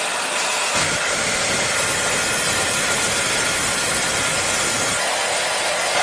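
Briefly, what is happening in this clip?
Handheld hair dryer blowing steadily at full power.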